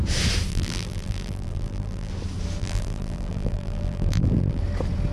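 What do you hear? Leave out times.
Caterpillar 307E2 compact excavator's diesel engine idling steadily, with wind buffeting the microphone.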